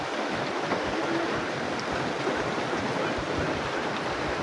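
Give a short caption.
Steady rain falling on a garden of broad banana leaves and other foliage, an even, unbroken hiss.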